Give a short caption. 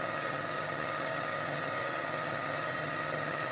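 Terco CNC45 milling machine's spindle running with an end mill cutting aluminium.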